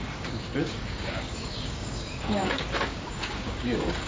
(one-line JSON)
{"title": "Hangelsberg, Deutschland - station ambience, train arrives", "date": "2015-04-11 18:55:00", "description": "regional train arrives at Hangelsberg station.\n(Sony PCM D50, OKM2)", "latitude": "52.40", "longitude": "13.92", "altitude": "45", "timezone": "Europe/Berlin"}